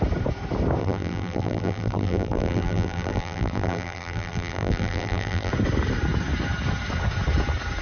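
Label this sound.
wind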